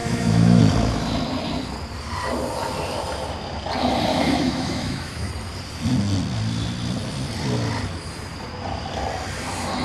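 People snoring in their sleep, one long snore every two to three seconds.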